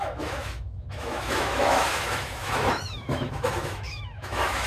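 Kittens meowing: two short, high meows about 3 and 4 seconds in, among surges of rustling noise.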